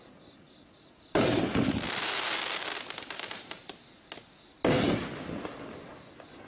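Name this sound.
fireworks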